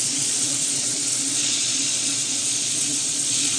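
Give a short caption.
Compressed air blowing from a brass nozzle on a flexible hose at the knurling wheels to clear chips.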